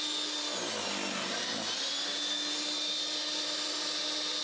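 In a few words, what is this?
snow thrower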